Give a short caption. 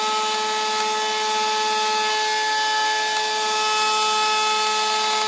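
Router table's high-speed motor running steadily with a high whine while a wooden handle blank is fed past the bit.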